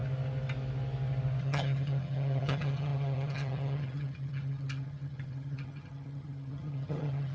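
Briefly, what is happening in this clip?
A steady low hum runs under scattered sharp light clicks, like metal tweezers and small tools tapping and being handled on a circuit board.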